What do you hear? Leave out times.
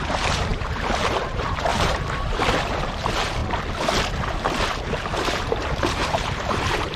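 Shallow seawater sloshing and lapping against a camera held right at the water's surface, with a steady run of small uneven splashes.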